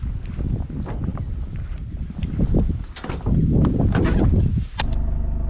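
Rustling and rumbling movement as someone walks to a Toyota HiAce van and climbs into the driver's seat, then the door shuts with a sharp clunk a little after four and a half seconds in. After the clunk a steady low hum of the van inside the cab is heard.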